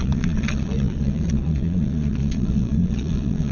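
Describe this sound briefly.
Airbus A330 cabin noise while taxiing after landing: a steady low rumble from the engines and the rolling airframe, with scattered light clicks.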